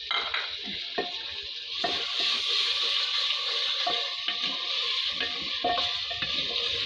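Spiced onion-tomato masala sizzling in a clay handi just after a little water is added, while a spoon stirs it and knocks against the pot. A few sharp knocks come first; the sizzling hiss swells about one and a half seconds in and holds, with more spoon knocks through it.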